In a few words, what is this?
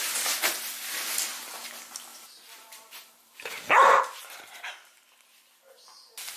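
dog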